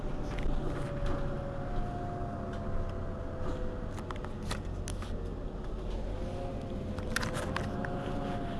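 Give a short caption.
Mercedes-Benz Citaro Facelift city bus's diesel engine idling while the bus stands still, a steady low rumble with a faint whine that drifts slowly in pitch.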